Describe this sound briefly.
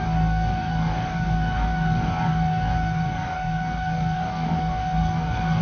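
Firefighting helicopter running, with a steady high turbine whine over a low pulsing rotor beat.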